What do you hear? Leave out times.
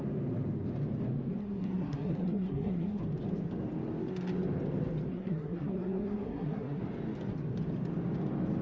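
Suzuki Swift Sport's 1.4-litre turbocharged four-cylinder engine, fitted with an upgraded turbo, running hard with a steady engine note, heard from inside the cabin with road noise.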